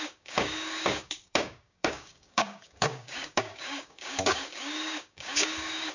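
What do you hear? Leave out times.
A small electric motor, like that of a power drill, run in repeated short bursts; on the longer runs it spins up to a steady whine and winds down again.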